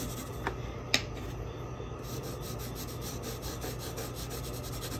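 White colored pencil shading on blue construction paper: a faint scratchy rubbing of the pencil tip in short repeated strokes, with two small ticks about a second in.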